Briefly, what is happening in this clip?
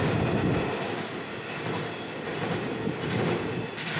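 Loaded double-stack intermodal container cars of a freight train rolling past close by, loud and steady, with a faint high squeal from the wheels.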